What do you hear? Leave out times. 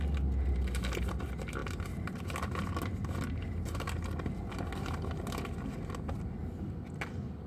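Paper wrapper being peeled and crinkled off a stick of butter: irregular papery crackles and rustles.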